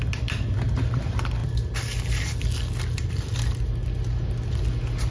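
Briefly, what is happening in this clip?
Plastic cling wrap being pulled off its roll, torn and crinkled as it is stretched over a baking dish: a few short rips and crackles.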